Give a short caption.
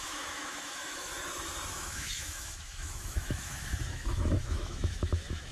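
Garden hose spraying water into a cast-iron wood-fired cooking pot, a steady hiss.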